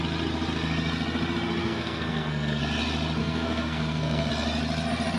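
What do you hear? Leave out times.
Caterpillar D6R XL crawler bulldozer's diesel engine running steadily while it pushes earth.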